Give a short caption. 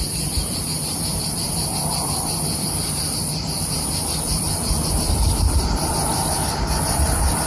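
A steady, high-pitched insect chorus, continuous through the whole stretch.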